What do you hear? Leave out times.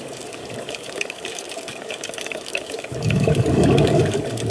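Scuba regulator breathing heard underwater.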